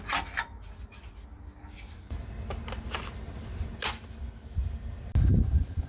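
Sharp plastic clicks and knocks as a WOLF-Garten multi-star GC-M gutter-cleaner head is lifted off a wall-mounted tool rack and handled, with a dull low thud near the end.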